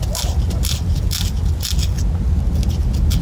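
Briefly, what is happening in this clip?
Close, crisp scratching of a small plastic bristle edge brush raked over the scalp between braids to loosen dandruff flakes, in short irregular strokes.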